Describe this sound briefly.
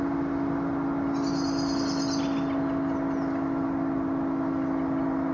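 Broadmoor Siren A, a tower-mounted siren, sounding a steady, unbroken tone made of two close pitches held level.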